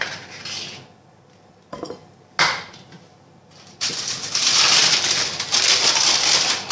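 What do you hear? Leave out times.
Serving spoon scraping and clinking against a dish as food is scooped out.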